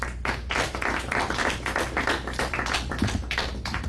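A small audience applauding, with many separate hand claps, starting a moment in.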